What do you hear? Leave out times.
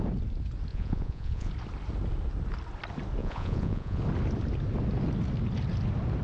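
Wind buffeting a camera microphone, a steady loud low rumble with scattered faint clicks and knocks.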